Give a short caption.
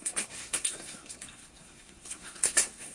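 Short, sharp sucking slurps and smacks, irregular and repeated, as cooked snails are sucked out of their shells by mouth while eating by hand.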